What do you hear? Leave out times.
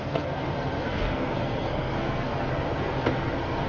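4x4 engine idling steadily, heard from inside the cab.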